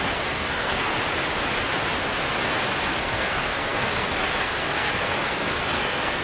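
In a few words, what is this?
river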